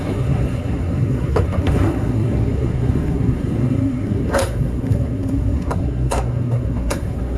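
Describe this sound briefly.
Sharp metal clicks and clanks from a steel pipe being handled and fitted into a cut-off saw's quick-release vise.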